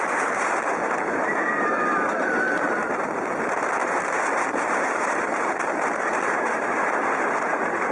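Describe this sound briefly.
Wind rushing over the microphone and the rumbling roar of an inverted roller coaster train running along its track at speed.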